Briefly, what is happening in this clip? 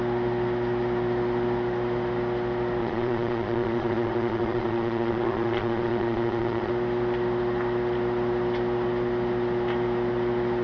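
Drill press motor running with a steady hum, with a few faint ticks from the machine being worked.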